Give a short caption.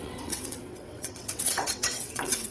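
Wooden rolling pin rolling and knocking on a stone countertop as a flour-dusted dough disc is rolled out, with bangles clinking on the wrist.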